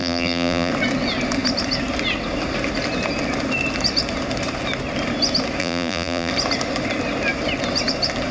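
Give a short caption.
Small birds chirping again and again over a steady low hum, with a few faint scratches and clicks of a paintbrush working acrylic paint on canvas.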